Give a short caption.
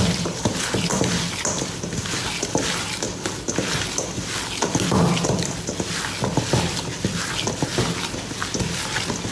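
Hands kneading and squeezing raw minced beef mixed with chopped herbs and onion in a bowl: a run of small irregular squishes and taps.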